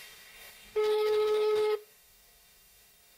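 Telephone ringback tone heard down the line: one steady beep of about a second, starting about half a second in, as the called phone rings at the other end before it is answered.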